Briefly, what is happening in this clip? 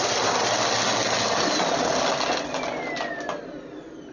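Eureka bagless upright vacuum cleaner switched on.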